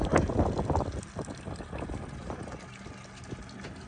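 Wind buffeting the microphone, loudest through the first second, then easing to a softer rush.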